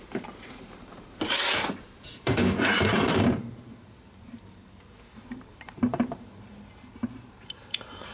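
Aluminium Sportster crankcase half being turned over and handled on a steel workbench, scraping and clattering in two bursts, a short one about one and a half seconds in and a longer, louder one at about two and a half seconds, then a few light clicks.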